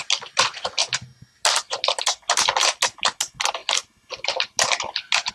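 Typing on a computer keyboard: a quick, irregular run of keystrokes with a couple of short pauses.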